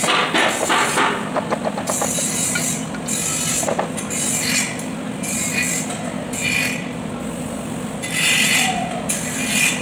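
Hammer striking a wooden block held in the bore of a tractor front-axle housing, driving a part into its seat: a quick run of taps in the first second and a half, then one more knock about four seconds in. Scraping and handling of metal parts follow, over a steady low hum.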